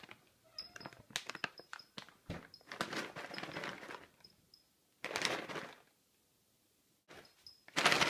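A bag of crunchy cat treats shaken in several bouts, the kibble rattling inside, loudest in the last bout near the end. It is the shake used to call a cat for a treat.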